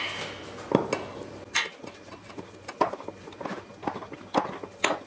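A measuring spoon scooping flour from a glass jar and knocking against the rim of a stainless steel mixing bowl: a string of irregular light knocks and clinks, the first one ringing.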